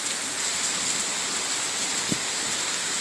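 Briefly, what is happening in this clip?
Heavy rain pouring steadily in a thunderstorm, with now and then a sharp tap standing out.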